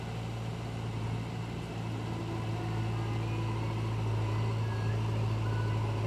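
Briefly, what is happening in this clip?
JCB 3DX backhoe loader's diesel engine running steadily as the backhoe digs and loads soil, a continuous low hum with little change in level.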